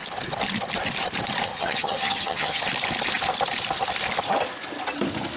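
Sediment-laden water gushing from an electric water heater's drain valve into a plastic bucket, with scattered clicks and scrapes of a metal bar worked in the valve opening. The bar breaks loose the packed calcium sediment so the tank can flush.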